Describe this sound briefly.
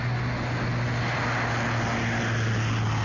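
A C-130J Super Hercules at takeoff power.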